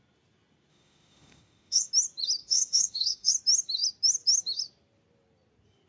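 Cinereous tit singing: a rapid series of paired whistled notes, about four a second, lasting about three seconds from about one and a half seconds in.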